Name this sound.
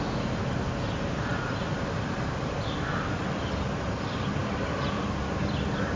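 birds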